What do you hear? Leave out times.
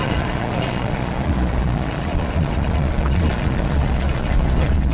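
Scattered talk from people over a steady low rumble.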